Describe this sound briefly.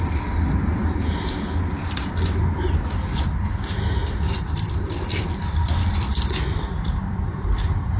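Fingernails picking and scratching at a vinyl decal on a painted bicycle frame tube as it is peeled off: a faint, irregular string of short scratches and ticks.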